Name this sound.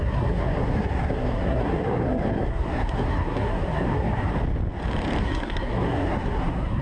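wind noise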